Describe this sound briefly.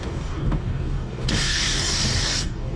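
Steady low hum of a running Ruud air handler's indoor blower.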